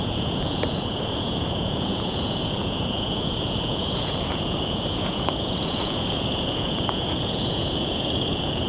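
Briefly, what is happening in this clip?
A dense chorus of frogs calling together makes one continuous high-pitched shimmer, over a low steady rush of wind and outdoor noise.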